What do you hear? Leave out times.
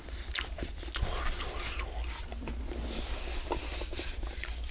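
Close-miked chewing of a mouthful of Burger King Whopper Jr. burger.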